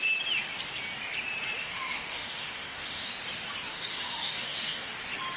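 Tropical rainforest ambience: scattered bird chirps and short whistled calls over a soft hiss. The hiss thins out about half a second in.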